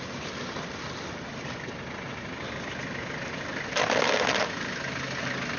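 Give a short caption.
Off-road 4x4 engines idling, a steady low hum under faint background voices.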